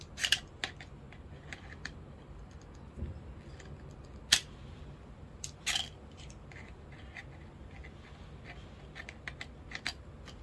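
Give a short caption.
Irregular sharp clicks and taps of small metal and plastic camera-mount parts being handled: a phone clamp and quick-release plate being fitted and turned on a tripod ball head. About twenty clicks, scattered unevenly, a few louder snaps among them.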